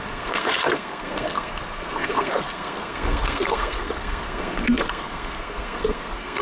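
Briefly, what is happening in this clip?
Irregular footsteps crunching and knocking over rocks and through brush, about eight uneven steps, over a steady rush of river water.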